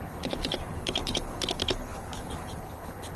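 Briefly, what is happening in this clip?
Typing on a Niz Atom66 electrostatic capacitive keyboard fitted with its stock 35 g switches: short runs of keystrokes with brief pauses between them.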